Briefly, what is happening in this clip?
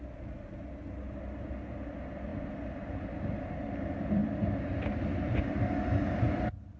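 Siemens Eurorunner diesel locomotive hauling an alex passenger train, approaching through the station with a low engine rumble that grows steadily louder as it nears.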